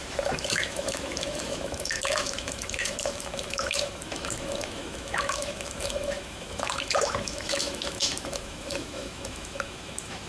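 A metal spoon stirring chickpeas, pumpkin chunks and water in an enamelled pot: irregular clinks of the spoon against the pot mixed with sloshing and dripping liquid, over a faint steady hum.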